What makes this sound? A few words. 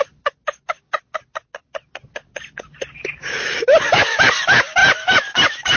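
laughter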